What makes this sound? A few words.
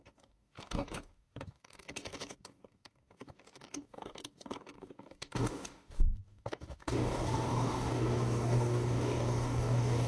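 drill press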